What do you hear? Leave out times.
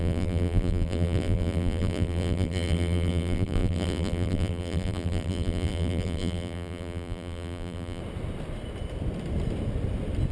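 Steady rush of wind buffeting the microphone of a moving camera, mixed with low tyre rumble over the road, with a few light rattles and ticks.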